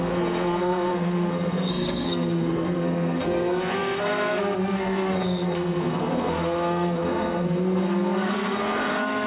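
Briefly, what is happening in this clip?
Alfa Romeo race car engine at racing speed.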